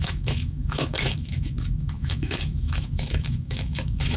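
A deck of tarot cards being handled and shuffled by hand: an irregular run of small card clicks and flicks, the sharpest about a second in.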